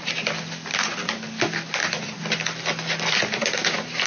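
Plastic toy packaging and twist ties being handled and pulled off: scattered faint rustles, crinkles and small clicks.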